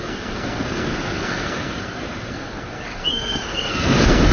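Small ocean waves washing up onto a sandy beach in a steady hiss of surf, with a louder rush of surf and wind on the microphone near the end.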